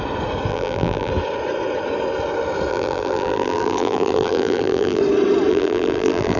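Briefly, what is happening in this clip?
Electric motor and drivetrain whine of a Traxxas TRX-4 RC crawler driving over a trail.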